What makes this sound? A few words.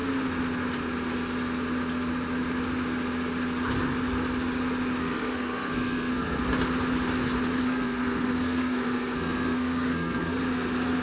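excavator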